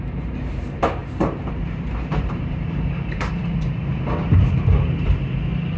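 Steady low engine drone, muffled through a closed window, with about seven sharp knocks and clicks close to the microphone; the loudest are a pair about four and a half seconds in.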